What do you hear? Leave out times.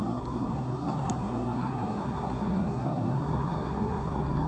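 Open-top jeep engine running at a steady speed, heard from on board.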